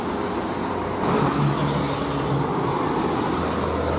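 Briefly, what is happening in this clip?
Heavy diesel cargo trucks passing on a busy road, their engines droning low over steady tyre and traffic noise that swells and fades as each truck goes by.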